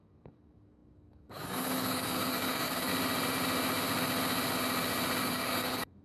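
A drill spins an abrasive brush wheel against a rusty steel wheel rim, scrubbing the rust down to bare steel. It starts about a second in, runs as a steady harsh scrubbing over the drill motor's hum, and stops suddenly near the end.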